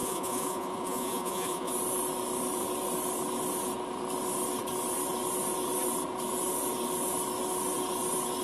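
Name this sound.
airbrush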